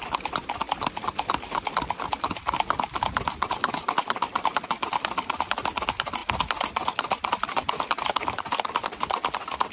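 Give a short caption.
A horse's hooves clip-clopping on a paved road in a fast, even beat as it is ridden along.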